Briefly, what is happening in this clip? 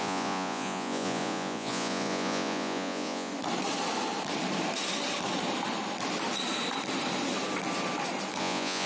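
Table tennis rally: the ball clicking off the bats and bouncing on the table in sharp, repeated ticks, over steady background noise.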